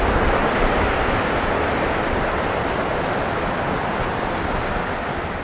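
Steady rush of a fast mountain creek cascading over rocks. The sound cuts out abruptly near the end.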